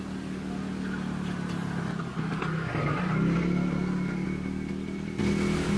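A motor engine running with a steady low hum, rising in pitch and getting louder about two and a half to three and a half seconds in, then easing off. A single sharp click comes near the end.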